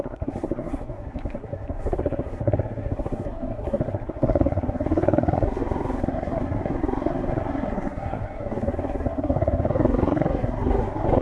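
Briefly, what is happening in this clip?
Honda SL230's single-cylinder four-stroke engine running at low speed off-road.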